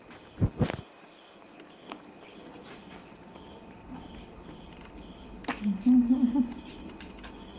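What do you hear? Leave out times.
Insects chirping steadily in the background, a high pulsing trill.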